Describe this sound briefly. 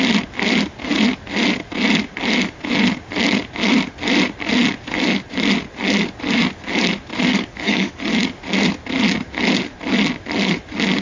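Hand-pulled chain saw cutting through a pine trunk.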